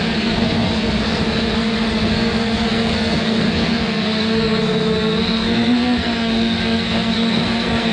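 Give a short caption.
A 3DR Solo quadcopter's electric motors and propellers whirring steadily in flight, heard up close from the GoPro mounted on the drone. Late on, the pitch wavers briefly as the motors change speed.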